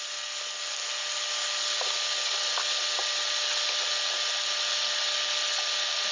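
Marinated chicken breasts sizzling in a skillet: a steady hiss with scattered faint pops as the meat releases its juices into the pan.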